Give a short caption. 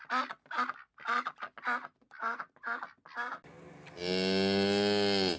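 A duck quacking in a rapid series of about a dozen short quacks.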